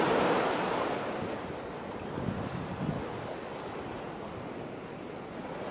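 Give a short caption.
Wind buffeting the microphone over the wash of sea waves, swelling and easing in long gusts.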